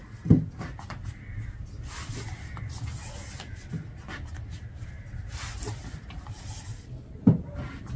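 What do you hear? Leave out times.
Hand work on a wooden surface: repeated rubbing and scraping strokes, broken by about eight sharp knocks at irregular intervals.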